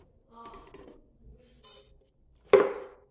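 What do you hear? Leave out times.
Clear plastic bird-seed dish handled on a counter: light rattles and scrapes.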